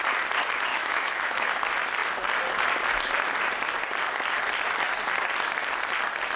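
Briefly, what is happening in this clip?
Audience applauding steadily, the even clatter of many people clapping.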